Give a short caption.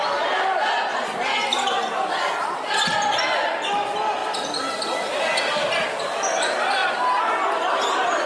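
Basketball being dribbled on a hardwood gym floor, the bounces echoing around a large gym, with voices from players and spectators throughout.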